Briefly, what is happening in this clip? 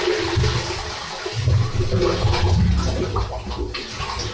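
Sea swell surging into and draining out of a rock cave at the water's edge, rushing and gurgling with low thumps.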